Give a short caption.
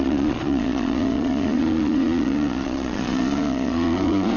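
Dirt bike engine running under the rider as it picks its way along a rocky trail, the revs wavering up and down with throttle.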